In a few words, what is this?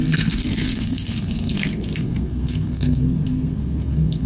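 slime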